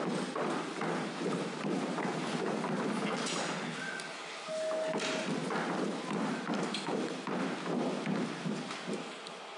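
Many feet stepping and shuffling on a stage floor, a dense run of quick overlapping knocks that stops about nine and a half seconds in. A short steady beep sounds about four and a half seconds in.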